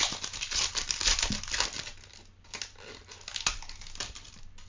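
Foil wrapper of a Select Soccer Euro 2020 trading card pack crinkling and tearing as it is pulled open by hand. It is busiest in the first two seconds, with a sharp crackle past the middle.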